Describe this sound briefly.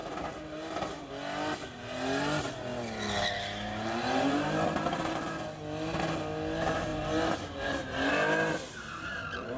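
Volvo 240 saloon doing a burnout: the engine held at high revs that rise and fall repeatedly as the throttle is worked, over the steady screech of spinning rear tyres.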